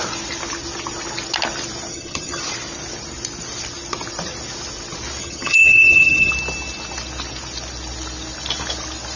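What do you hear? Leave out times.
Pork ribs simmering in a soy-based braising sauce in a pan, a steady bubbling.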